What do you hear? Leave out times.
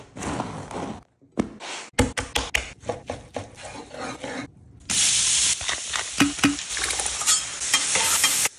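A series of cooking sounds cut one after another. First a knife crunches through toasted bread on a wooden board.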